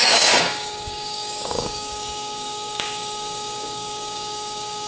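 Steady electrical hum with a faint high tone from a TIG welding setup tacking thin stainless exhaust tubing, with a single sharp click about three seconds in. A short hiss opens the sound.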